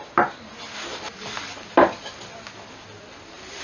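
Sharp knocks of a hinged pine board being handled, wood striking wood: a lighter knock a little way in, a louder one about halfway through, and another right at the end.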